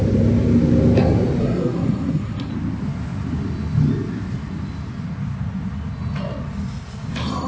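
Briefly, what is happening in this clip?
A steady low outdoor rumble, with a few light clicks of plastic draughts pieces being set down or picked up on a vinyl board.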